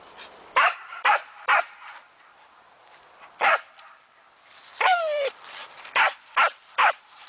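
Samoyed barking: about nine short, sharp barks in quick clusters of two and three, with one drawn-out whining cry whose pitch falls away about four and a half seconds in.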